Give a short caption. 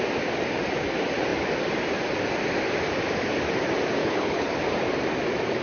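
Small waves breaking and washing up a sandy beach.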